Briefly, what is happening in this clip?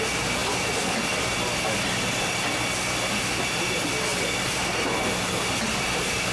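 Wine box cartoning machine and its conveyors running: a steady hiss over a low machine hum.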